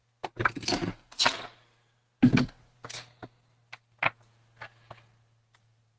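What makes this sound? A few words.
multimeter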